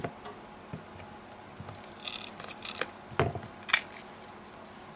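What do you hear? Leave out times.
A phone's heated back cover is lifted and peeled off its adhesive tape by hand. There are scattered sharp clicks and taps and a couple of short scratchy, crackling stretches as the tape lets go.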